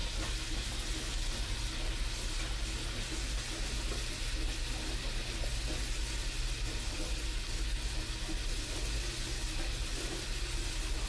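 Chopped onion, celery and carrot sizzling steadily in oil and butter in a stainless steel stockpot: the mirepoix sautéing at the start of a chowder, over a low steady hum.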